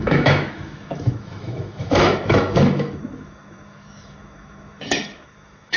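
Metal clatter of a pressure cooker's lid and a metal ladle as the lid is unlocked and lifted off: a run of sharp knocks over the first three seconds, a short pause, then two more knocks near the end.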